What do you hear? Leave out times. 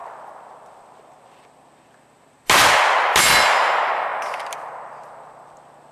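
A shot timer gives two short beeps.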